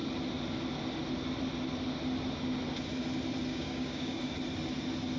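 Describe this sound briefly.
Boeing 737 flight-deck noise in flight.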